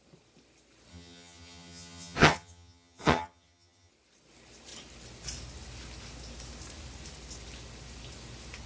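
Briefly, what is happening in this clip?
Diced onion and garlic sizzling steadily in oil in a frying pan, with a cleaver knocking on a wooden cutting board as it chops green bell pepper. The chops come singly early on.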